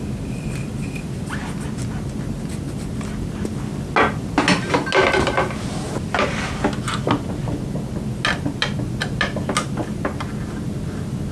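Tools clattering as they are handled on a worktable, loudest in a cluster of knocks about three and a half seconds in, then scattered small clicks and taps as a screwdriver works at a sewing machine's metal top cover.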